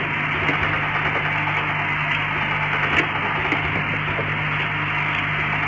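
YX-50G rotary filling, plugging and capping machine running: a steady mechanical hum and hiss with scattered light clicks as the turntable indexes and the heads work, the sharpest click about three seconds in.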